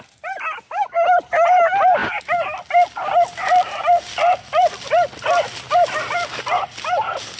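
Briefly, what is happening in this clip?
Two beagles barking on a rabbit's trail.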